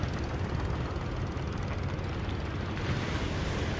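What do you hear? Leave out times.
Steady wind rumbling on the microphone over surf washing against a rocky shore.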